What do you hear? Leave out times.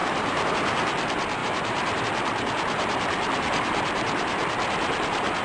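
Steady rushing of a fast, boulder-strewn mountain creek running white over the rocks.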